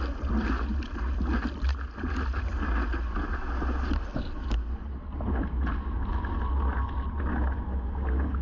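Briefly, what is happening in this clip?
Seawater splashing and rushing around a surfboard-mounted action camera as a surfer paddles through rough surf, over a heavy low rumble.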